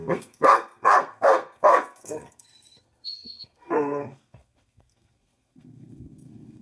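Dog barking four times in quick succession, then a brief high squeak and one more bark. After a pause of about a second, a low steady growl starts from the corgi hidden under the bed, a play growl in a game of hide and seek.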